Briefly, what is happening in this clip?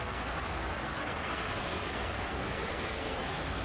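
Steady rushing water of an indoor display waterfall splashing down artificial rocks.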